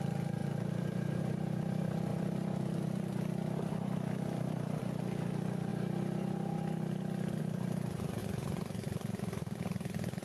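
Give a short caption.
Off-road buggy engine running steadily, a low drone that barely changes pitch.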